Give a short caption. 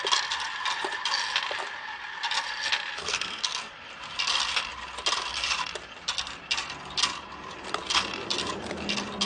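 Plastic marbles rolling and clattering through a plastic marble-run course, a continuous rattle with a steady rolling hum.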